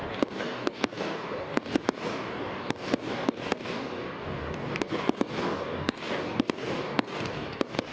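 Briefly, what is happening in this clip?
Aerial fireworks display.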